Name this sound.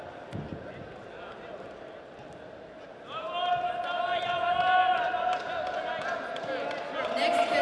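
shouting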